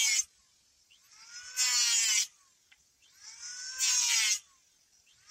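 Electric hand planer shaving a wooden board in short bursts, about every two seconds. Each burst is a high whine with a harsh hiss, lasting under a second, and stops between passes.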